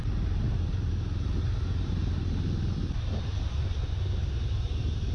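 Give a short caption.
Motorcycle engine running while riding a dirt trail, heard from the bike itself, with a strong low rumble. The sound changes abruptly several times where the footage is cut between stretches of trail.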